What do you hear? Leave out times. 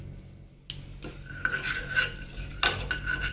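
A steel spoon stirring cumin seeds in hot ghee in a small non-stick saucepan.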